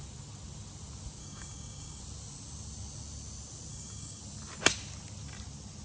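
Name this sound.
golf club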